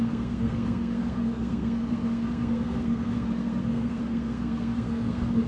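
Motorized treadmill running steadily with a constant hum, under a runner's footfalls on the moving belt.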